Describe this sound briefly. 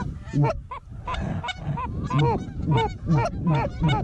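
A flock of geese honking overhead, many birds calling at once in a dense, overlapping chorus of short honks.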